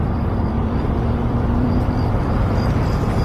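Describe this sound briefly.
City street traffic: a steady wash of passing cars.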